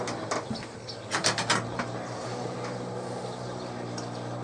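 Light clicks and taps of small whitemetal parts and a hand tool being handled, with a quick cluster of clicks about one and a half seconds in, over a steady low hum.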